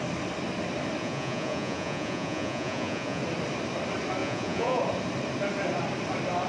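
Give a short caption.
Steady, even background noise in a busy kitchen, with faint indistinct voices of people working now and then; the pouring of the ingredients into the pot does not stand out.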